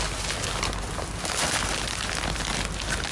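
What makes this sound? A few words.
plastic bag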